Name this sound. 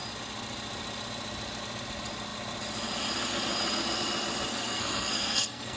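belt sander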